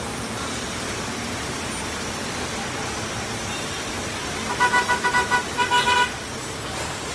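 Gridlocked city traffic: a steady wash of idling engines and road noise, with a vehicle horn tooted in a quick run of short blasts for over a second, about four and a half seconds in.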